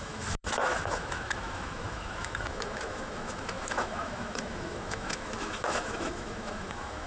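Utility knife blade cutting into the thin plastic wall of a paint tub, with the tub being handled: scattered sharp clicks and creaks of the plastic, the loudest about five and a half seconds in, over a steady hiss.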